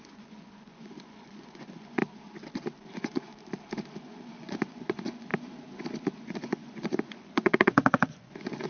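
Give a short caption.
Sharpened wooden pick scraping and picking rust out of the spring channel of a rusty Colonial Barlow pocket knife: faint, irregular little scratches and clicks.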